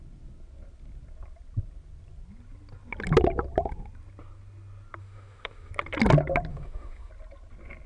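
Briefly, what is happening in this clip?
Muffled underwater rumble and gurgling of river water heard through an underwater camera.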